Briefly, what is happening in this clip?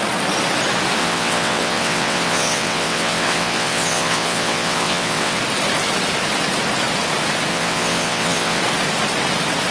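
Steady rain for a sleep-sound track: an even hiss.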